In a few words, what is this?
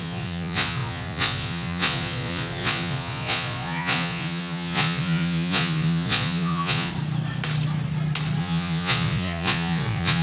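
chicken, knife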